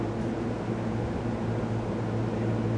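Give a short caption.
E231-series commuter train standing at the platform, its on-board equipment giving a steady low hum of a few fixed tones, under an even rushing noise.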